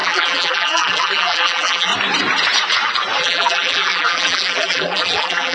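People laughing and chuckling, mixed with a continuous noisy background.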